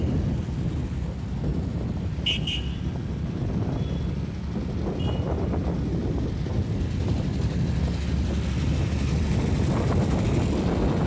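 Vehicle running through town traffic, with wind buffeting the microphone as it moves. A short high beep sounds about two and a half seconds in, with fainter ones soon after.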